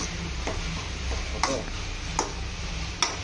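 Metal ladle stirring chopped green beans in an aluminium kadai, scraping and knocking against the pan in separate clicks, with three in quick succession near the end.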